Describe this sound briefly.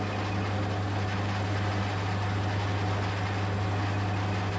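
Metal lathe running steadily with a strong low motor hum, its tool taking a facing cut across the front of a steel propeller driver.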